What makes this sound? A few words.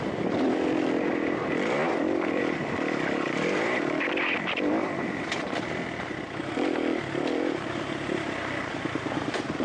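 motocross bike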